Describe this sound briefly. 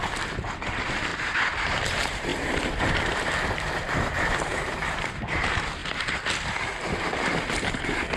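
Skis scraping and chattering over chopped-up snow in a steady run, with wind rushing over the action camera's microphone.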